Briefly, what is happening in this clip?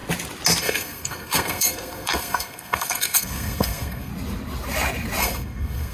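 Sharp metallic clicks and clanks as a tall metal antenna mast pole is handled and set up.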